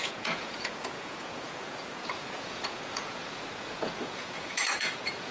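Steel clamp parts and a wrench clicking and clinking against a metal shaper vise as the pieces are set in place: one sharp click under half a second in, a few light ticks, then a quick cluster of metal clinks about four and a half seconds in.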